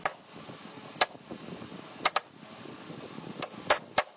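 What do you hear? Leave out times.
Wood chisel cutting a notch in a wooden rail: a run of sharp, irregular knocks and cracks over a steady workshop hum.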